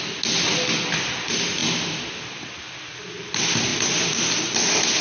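Bare feet slapping and scuffing on a gym mat and judo uniforms rustling as two judoka grip and move each other, in a series of sudden short bursts.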